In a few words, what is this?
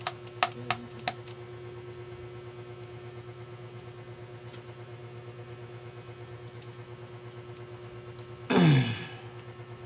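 laptop parts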